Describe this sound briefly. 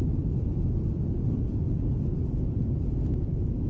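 Steady low roar inside the cabin of a Boeing 737-900ER in its climb after takeoff: the CFM56-7B engines and the airflow past the fuselage.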